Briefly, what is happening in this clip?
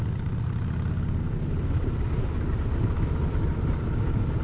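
Harley-Davidson Fat Boy's air-cooled V-twin engine running steadily as the motorcycle rides along, a low, even engine note.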